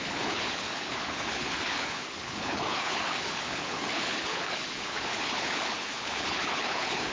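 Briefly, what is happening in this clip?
Molten lava churning and spattering in a volcanic vent.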